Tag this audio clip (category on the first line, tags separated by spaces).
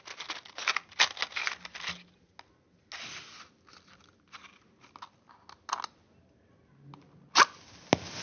Sound effects > Objects / House appliances
open prender fire match encender